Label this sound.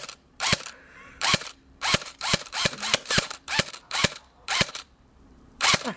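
airsoft gun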